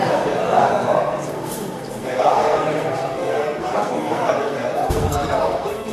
Il-Ħerba, Żejtun, Malta - Zejtun Band Club
continued, ambience in the club, where you can also hear a bird in a cage tweeting
1 April